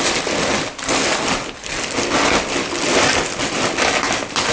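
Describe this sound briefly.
A large plastic bag packed with ice and rock salt, holding a smaller bag of cream, crinkling as it is handled and its top twisted shut.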